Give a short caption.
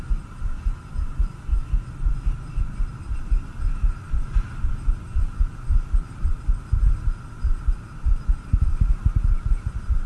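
Wind buffeting an action camera's microphone: an irregular low rumble that rises and falls without a steady beat.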